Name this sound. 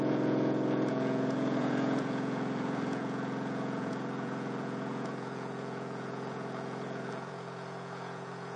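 subwoofer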